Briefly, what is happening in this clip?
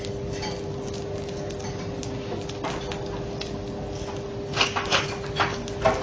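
Metal cooking utensils clinking and tapping on a teppanyaki griddle.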